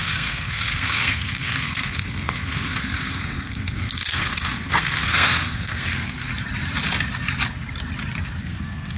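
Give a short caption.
Thin leafy tree branches snapped and stripped by hand: sharp cracks and leaf rustling at irregular intervals.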